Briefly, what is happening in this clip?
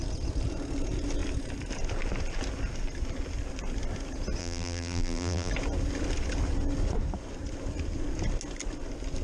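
A Trek Marlin 5 hardtail mountain bike rolling fast down a dirt trail: a steady low rumble of wind and tyres on the camera microphone, broken now and then by sharp rattles and clacks as the bike goes over bumps.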